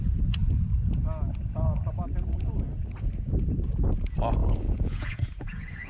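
Wind buffeting an outdoor microphone, a heavy low rumble throughout, with a few short voice sounds from a man and a sharp click about half a second in.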